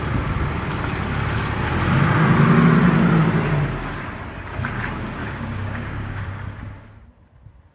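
A Volvo 240 saloon's engine running as the car drives slowly past, growing louder to a peak about two and a half seconds in, then fading. The sound cuts off abruptly about six and a half seconds in.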